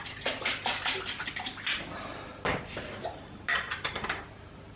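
Water splashing in a stainless-steel kitchen sink as hands are rinsed, in a quick run of splashes. Then come two sharp knocks and a few clinks as a glass jar and kitchen things are handled.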